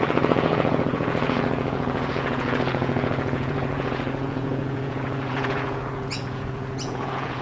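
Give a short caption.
Small DC motor of a homemade soda-can RC helicopter spinning its rotor.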